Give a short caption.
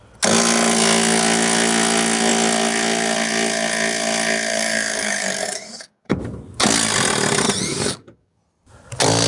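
Cordless power tool spinning an 18 mm socket to remove the passenger seat's mounting bolts, in four separate runs with short pauses between: the first and last runs are the longest.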